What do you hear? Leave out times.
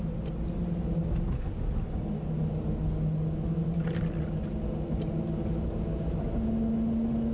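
Car tyres humming over an open steel-grid bridge deck, heard from inside the car.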